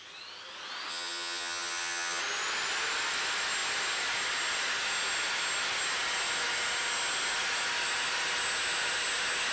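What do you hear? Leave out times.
Bosch GSB 550 550 W corded impact drill running with no load and an empty chuck.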